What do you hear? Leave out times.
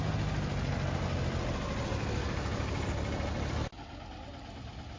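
Mini tractor diesel engines running and working hard under load, the engine tone swelling and easing. The sound changes abruptly a few times.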